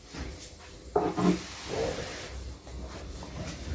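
Soft rubbing of a thin wooden rolling pin (oklava) as it rolls out sheets of börek dough by hand, with a few light ticks.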